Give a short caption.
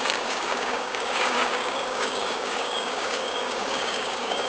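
Steady hum of honeybees buzzing around an opened hive, with bee-covered frames lifted out of the brood box.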